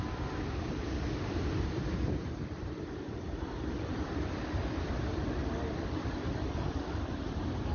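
Steady, loud roar of Niagara Falls' falling water close up, mixed with wind buffeting the microphone.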